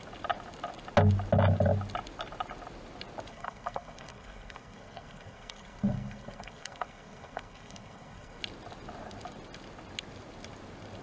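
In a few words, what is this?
water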